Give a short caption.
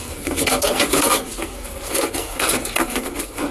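Irregular clicks, clacks and rattles of plastic connectors, hand tools and metal parts as an old desktop PC is taken apart inside its steel case.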